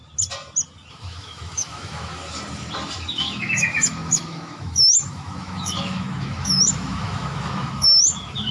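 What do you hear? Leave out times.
Brown-throated sunbird giving short, sharp upward-hooking chirps and a few brief trills.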